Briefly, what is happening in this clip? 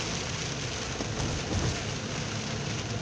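Steady noise of heavy rain on a car's roof and windscreen, heard from inside the car as it drives on a wet road, with a low hum underneath.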